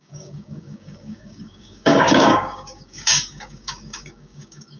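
Hands working in a large metal bowl of holy water: a short noisy burst about two seconds in, then a single sharp clink about a second later, over a faint low pulsing hum at about four beats a second.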